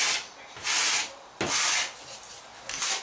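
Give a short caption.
Hand sanding float rubbed back and forth over a dried plaster patch on a ceiling: the final sanding of the filled and feathered joint compound.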